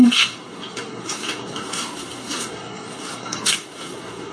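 Eating sounds: chewing and mouth clicks, with light clinks of cutlery against a plate. A short hummed "mm" just after the start, and a sharper click near the end.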